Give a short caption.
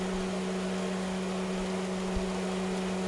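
Arc welder humming steadily.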